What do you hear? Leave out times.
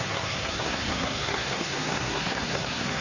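Heavy rain falling steadily on forest foliage, an even hiss of drops on wet leaves.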